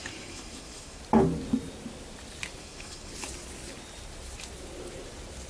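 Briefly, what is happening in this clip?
Metal tools and brass airgun valve parts knocking and clinking on a tabletop as they are handled and set down: about five sharp separate knocks.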